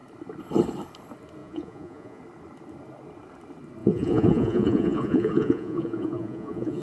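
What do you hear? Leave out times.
Open-circuit scuba breathing through a regulator, heard through an underwater camera housing: short hisses of inhalation alternating with longer gurgling stretches of exhaled bubbles, several breaths in turn.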